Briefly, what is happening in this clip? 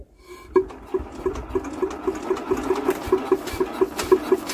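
Lister Petter diesel generator engine being hand-cranked.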